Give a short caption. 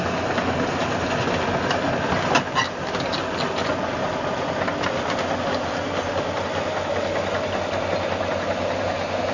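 Komatsu crawler excavator travelling on its steel tracks: a steady diesel engine drone with the rattling clank of the track links.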